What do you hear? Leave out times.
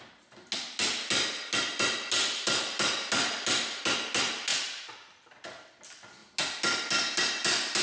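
Hammer blows breaking the motor free from an old Kirby vacuum cleaner's housing held at a bench vise. A few single strikes.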